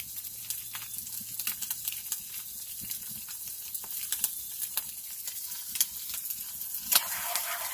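Sausage and eggs sizzling in a skillet over a wood fire, with scattered sharp pops. About seven seconds in the sound grows fuller as the eggs are stirred and scrambled in the pan.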